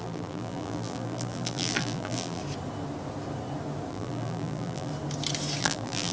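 Paper strips rustling and sliding as a hand lifts them off a stack on a table, in two short spells, about a second in and again near the end, each with a sharp papery click.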